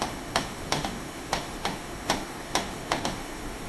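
Stylus tapping on the glass of an interactive touchscreen whiteboard while handwriting: about a dozen sharp, irregularly spaced taps as each stroke touches down.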